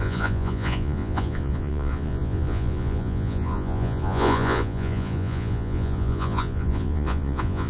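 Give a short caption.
A person eating spicy braised crab pieces close to the microphone: scattered bites and crunches of shell with wet squishing, over a steady low hum.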